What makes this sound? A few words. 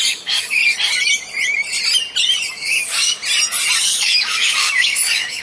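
parrot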